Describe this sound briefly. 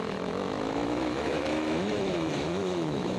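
Dirt bike engine revving up and down over and over.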